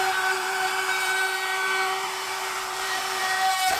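Trim router running with a steady whine, its roller-guided trimming bit cutting the plastic bed-rail cap back flush to the steel edge of the stake pocket. The cutting noise swells briefly near the end.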